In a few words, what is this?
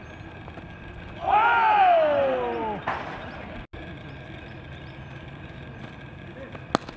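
shout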